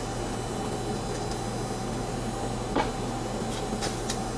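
Steady hum of a running kitchen appliance, with one sharp click about three seconds in.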